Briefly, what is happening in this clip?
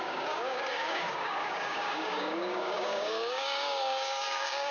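A drift car's engine revving up and down hard through a long run of slides, over the continuous squeal and scrub of tyres skidding sideways.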